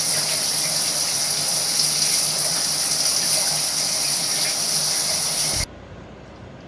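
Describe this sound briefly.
A steady, loud rushing noise with a faint low hum under it, starting and stopping abruptly.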